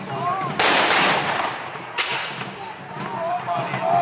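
Two loud black-powder gunshots about a second and a half apart, the first drawn out over nearly a second like a ragged volley and the second sharper, each tailing off. Voices murmur underneath.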